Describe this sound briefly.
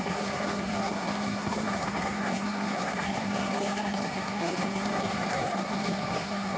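Oster countertop blender running, puréeing onion, garlic and chili in warm water. Its motor hum steps to a different pitch several times as the speed setting changes.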